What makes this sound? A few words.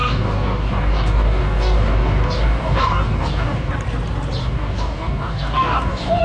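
chicken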